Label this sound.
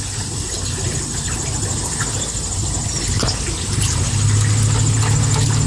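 model train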